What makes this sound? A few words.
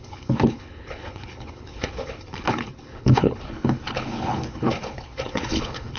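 card pack wrapper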